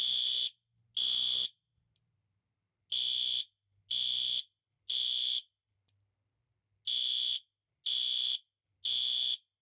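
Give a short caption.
System Sensor P2R horn strobe sounding its horn in the temporal-3 pattern: three loud, high beeps.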